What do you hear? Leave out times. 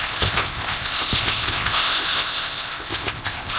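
Camdex automatic ammunition machinery running, with brass cartridge cases clinking and clattering continuously over a steady motor hum.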